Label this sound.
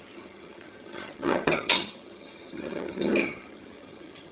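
measuring spoon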